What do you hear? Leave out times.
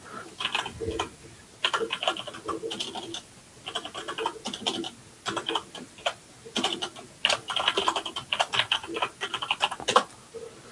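Computer keyboard typing.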